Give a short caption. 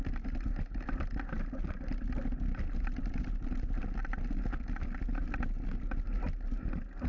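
Mountain bike riding down a rocky, loose-gravel singletrack: a steady rumble of wind on the bike-mounted microphone, with a constant irregular crunch and rattle of tyres and bike over stones.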